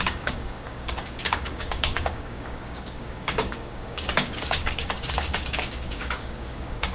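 Typing on a computer keyboard: a run of irregular key clicks as a file name is typed in, over a low steady hum.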